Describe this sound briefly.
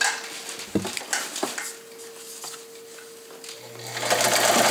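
A few knocks.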